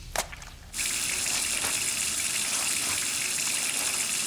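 Kitchen tap turned on about a second in, its water then running steadily into the sink and over a cloth being rinsed under the stream.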